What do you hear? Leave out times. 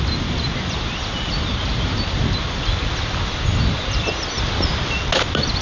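Small birds chirping over a faint outdoor rumble.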